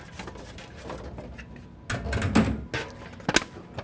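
Kitchenware being handled on a counter: scattered knocks and clatter, a louder rattle about two seconds in, and a sharp click shortly before the end.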